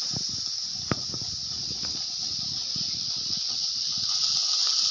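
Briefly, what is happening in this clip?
Small puti fish (pool barb), rubbed with turmeric and salt, sizzling as they deep-fry in hot oil in a steel wok.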